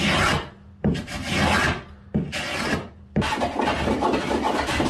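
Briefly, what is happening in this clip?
Hand tool shaving the edge of a white-painted wooden panel, rasping wood in repeated strokes: three separate strokes first.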